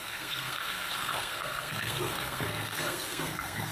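Water running from an old chrome pillar tap into a ceramic wash basin, with hands splashing in the stream and rubbing the tap to rinse off the cleaner.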